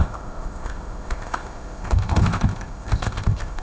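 Typing on a computer keyboard: a few separate keystrokes at first, then a quicker run of keystrokes from about halfway.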